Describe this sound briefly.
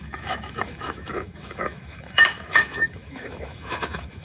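Steel tyre levers clinking and scraping against the rim of a small dirt-bike wheel as a knobby tyre is pried off, with the rubber rustling and shifting. A handful of sharp metallic clinks stand out among the irregular scrapes and knocks.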